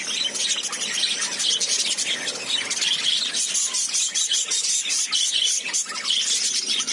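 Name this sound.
budgerigar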